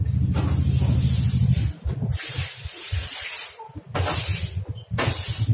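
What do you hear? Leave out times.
Broom sweeping a floor.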